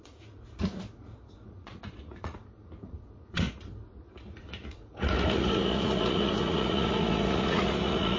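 Electric can opener: a few clicks and knocks as the can is fitted, one sharp click a little under three and a half seconds in. About halfway through, its motor starts and runs with a steady hum as it cuts the can.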